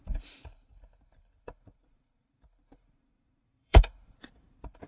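Computer keyboard typing: a few scattered keystrokes, one loud sharp key strike about four seconds in, then a quick run of keystrokes as a password is entered.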